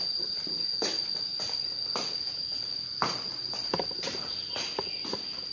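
Irregular soft knocks and rustles of footsteps and a handheld phone being moved about, over a steady high-pitched whine.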